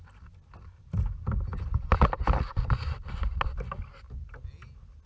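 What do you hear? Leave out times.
Paddling a small kayak with a double-bladed paddle: water sloshing and splashing.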